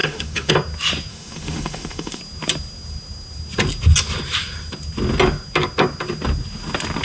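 Hand screwdriver working at stubborn kick-panel screws: irregular small clicks, scrapes and knocks of the tool against screw heads and plastic trim, with two louder knocks about four and five seconds in.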